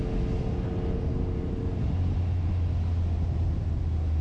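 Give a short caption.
Motorcycle engine pulling through the gears.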